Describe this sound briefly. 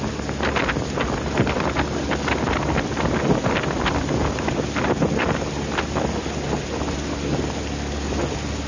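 Small wooden motorboat under way: a steady engine drone under water rushing and splashing along the hull, with wind buffeting the microphone.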